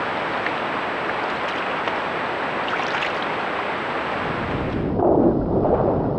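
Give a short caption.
Steady rush of flowing creek water, with a few faint ticks.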